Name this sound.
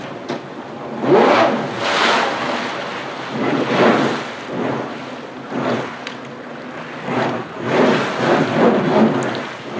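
jet ski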